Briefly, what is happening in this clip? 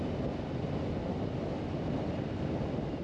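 Harley-Davidson motorcycle cruising at a steady speed: a dense rush of wind over the microphone mixed with the steady drone of the V-twin engine.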